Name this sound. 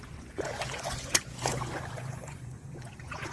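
wind and water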